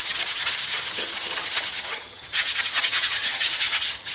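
Cloth rubbing fast back and forth over a painted plastic model roof panel, wiping off excess weathering powder: a quick, even series of hissing strokes with a short pause about halfway.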